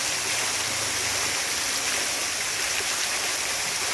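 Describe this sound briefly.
Fountain water falling and splashing steadily into a shallow pool, a constant hiss of drops on the water surface.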